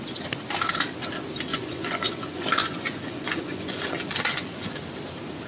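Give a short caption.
Airedale terrier chewing raw beef rib bones, crunching them: irregular sharp cracks and clicks, a few much louder than the rest.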